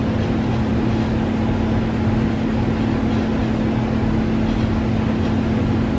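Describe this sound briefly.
A steady low hum with an even hiss over it, unchanging throughout: background room noise with no distinct event.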